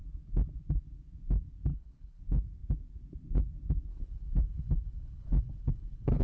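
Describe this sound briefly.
A person's heartbeat picked up by a microphone pressed against the chest: regular dull thumps over a steady low rumble.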